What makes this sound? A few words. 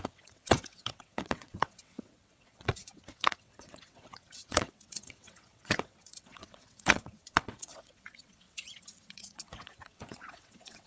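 slime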